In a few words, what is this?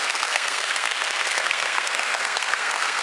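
audience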